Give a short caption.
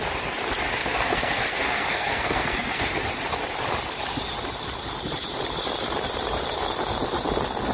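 Steady rushing noise of riding a bicycle: wind on the microphone and tyres rolling on the path.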